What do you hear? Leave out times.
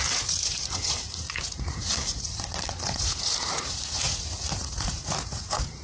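Dry needle litter and small twigs crackling and rustling as a hand digs a porcini mushroom out of the forest floor, with many scattered sharp cracks.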